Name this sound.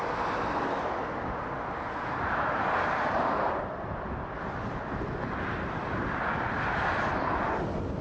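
road traffic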